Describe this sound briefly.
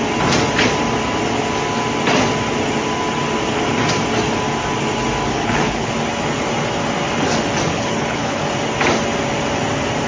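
Horyong PE700 moving-ladder truck running its lift as the platform travels up the extended 66 m ladder: a steady mechanical hum with a few held tones.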